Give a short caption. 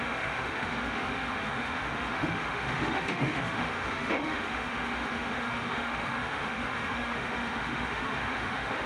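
Heavy diesel engine idling with a steady low drone.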